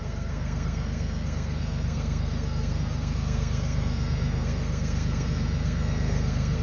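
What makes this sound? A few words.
train locomotive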